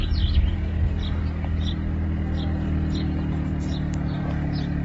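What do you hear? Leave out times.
Small birds chirping in short repeated calls over a steady low mechanical hum.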